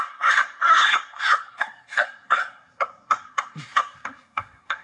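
A boy's high-pitched, gasping fits of laughter in quick bursts, about three a second, slowly fading: the 'Gordinho do Riso Frouxo' laughing-boy meme clip.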